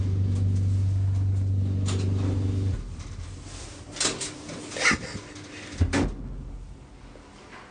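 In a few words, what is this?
elevator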